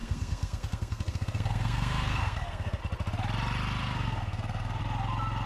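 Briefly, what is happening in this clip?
Motorcycle engine running while the bike is ridden along a rough dirt forest track. The engine note rises and falls again and again as the throttle is opened and eased.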